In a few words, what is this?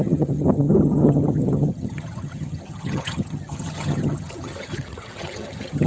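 wind noise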